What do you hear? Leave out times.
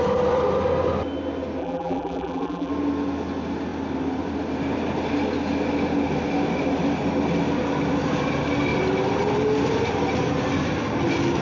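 SkyTrain train running through the station, its linear-induction-motor drive whining in several steady tones over the rail rumble.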